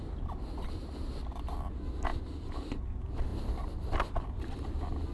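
Lenovo M2 electric scooter being ridden in its second speed mode, at about 16 km/h: a steady low rumble of wind and road on the microphone, with a few brief sharp noises, the loudest about four seconds in.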